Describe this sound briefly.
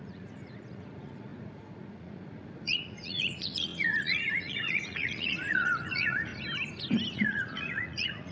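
Many small birds chirping and twittering in busy stretches with quieter spells between.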